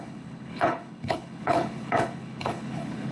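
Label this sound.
knife chopping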